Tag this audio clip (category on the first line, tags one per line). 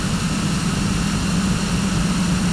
Soundscapes > Nature
soundscape
nature
raspberry-pi
alice-holt-forest
natural-soundscape
field-recording
phenological-recording
meadow